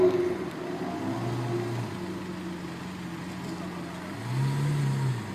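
Lamborghini Aventador LP700-4's 6.5-litre V12 idling through its standard exhaust, with a brief light rise in engine speed about a second in and again near the end.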